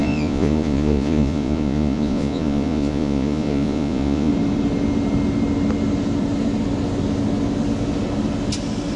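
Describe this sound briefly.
Cabin sound inside a YuMZ-T2 trolleybus: a steady electric hum over low running rumble.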